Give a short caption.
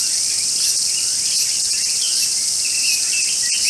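A steady high-pitched insect chorus.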